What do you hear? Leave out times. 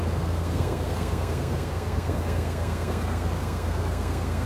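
Small wooden boat's engine running with a steady low drone, together with water and wind noise.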